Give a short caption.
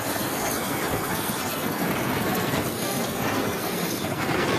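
Mil Mi-8-family twin-turbine helicopter at take-off power as it lifts off and climbs away overhead: a loud, steady din of rotor and turbine noise.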